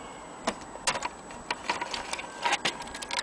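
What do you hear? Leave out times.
Brass parts of an antique Gustav Becker Vienna wall-clock movement clinking and knocking as they are handled on a wooden table: irregular metallic clicks and taps, some briefly ringing, in bunches with short pauses.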